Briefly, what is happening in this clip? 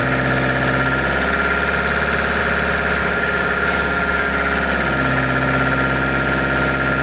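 Toyota Hilux LN106's 2.8-litre four-cylinder diesel idling, its speed nudged up and back down slightly a few times, with a steady high whine throughout.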